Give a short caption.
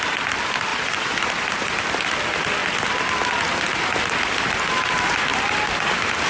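Large arena audience applauding: dense, steady clapping from many hands.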